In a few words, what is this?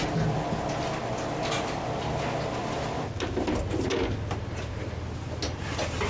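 baking tray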